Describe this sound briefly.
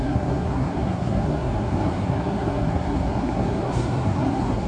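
Distant GE diesel locomotives of an approaching freight train working under load: a steady low rumble that grows slowly louder.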